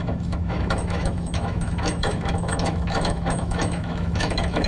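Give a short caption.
Irregular light metallic clicks and rattles of a washer, lock washer and nut being fitted by hand onto a bolt through a steel bumper bracket and truck frame rail, over a faint steady hum.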